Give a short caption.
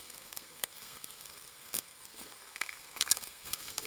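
Small clicks and handling noises of hand assembly on a carbon-fibre drone frame: screws, a hex driver and plastic motor guards being worked as the motors are fitted.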